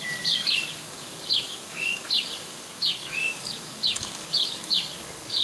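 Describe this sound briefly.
Birds chirping in a garden.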